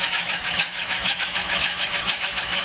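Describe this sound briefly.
Metal lathe running, its tool bit turning a spinning metal workpiece: a steady mechanical whir with a low hum underneath and a dense, gritty hiss of cutting and gearing over it.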